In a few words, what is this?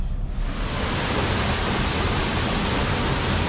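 waterfall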